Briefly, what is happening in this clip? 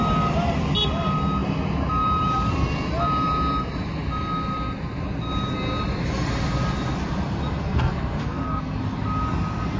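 Diesel engines of a Mack LE garbage truck and a wheel loader running.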